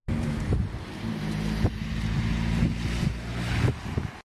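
A motor vehicle's engine running steadily, with wind on the microphone and a few sharp knocks; the sound starts abruptly just after the start and cuts off suddenly near the end.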